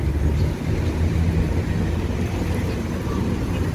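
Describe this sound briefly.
City street traffic: car engines running and passing, a steady low rumble.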